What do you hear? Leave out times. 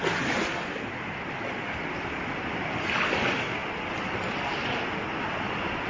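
Colorado River rushing over a rocky riffle.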